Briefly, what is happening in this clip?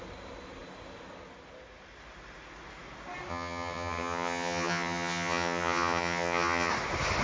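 An electric InterCity 225 train of Mk4 coaches moving past along the platform.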